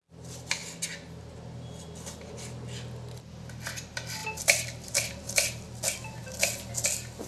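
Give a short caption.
Kitchen knife chopping red onion on a hard surface, with irregular sharp knocks of the blade.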